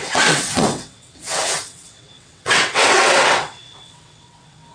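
Styrofoam packing and cardboard box flaps rubbing and scraping as packing pieces are pulled out of a box, in a few short bursts, the longest about three seconds in.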